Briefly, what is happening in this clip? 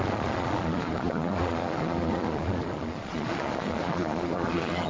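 A 200-horsepower outboard motor running under throttle to power a bass boat onto its trailer, its propeller churning and spraying water behind the boat.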